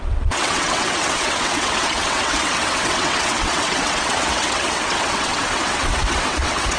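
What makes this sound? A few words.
stream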